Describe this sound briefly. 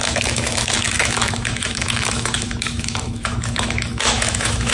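Thin plastic packaging bag crinkling and rustling in the hands, with irregular crackles and a few sharper plastic clicks as the small plug-adapter parts are handled.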